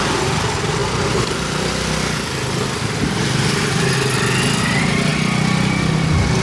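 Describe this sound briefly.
Small motor scooters running at low speed as they edge past one after another, the engine sound swelling as they come close.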